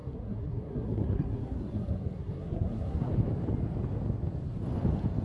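Cat 140M2 motor grader's diesel engine working under load as its V plow pushes through deep snow, a steady low rumble, with wind buffeting the microphone.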